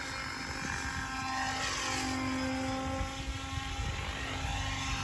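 Banshee 850 radio-controlled helicopter in flight: a steady whine of several tones from its motor and rotor, with the rotor swish swelling and fading as it climbs away from the ground.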